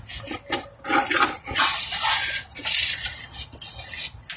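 Irregular clicks and scraping of a wrench turning the nut on a threaded-rod press tool, drawing a harmonic balancer onto an LT1 crankshaft.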